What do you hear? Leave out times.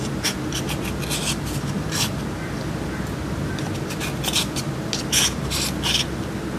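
Small scissor tips scraping and breaking up pressed eyeshadow powder in a compact palette: scattered short scratchy strokes and sharp clicks.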